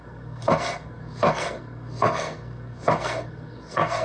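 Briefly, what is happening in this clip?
Kitchen knife slicing tomatoes on a wooden cutting board: sharp knocks of the blade striking the board.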